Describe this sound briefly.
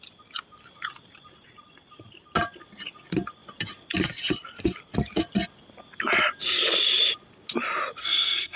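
Close-up mouth sounds of a man eating rice and chicken curry by hand: chewing with many short clicks.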